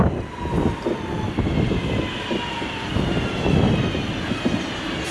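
A train running at the station, its whine slowly falling in pitch, over a low rumble.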